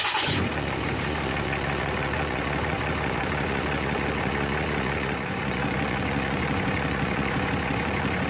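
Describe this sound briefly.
An engine is started.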